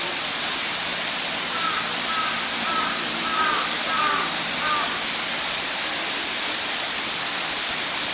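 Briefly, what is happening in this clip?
Steady rushing of running water.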